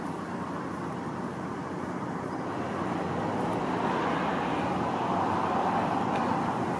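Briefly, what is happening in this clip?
Road traffic.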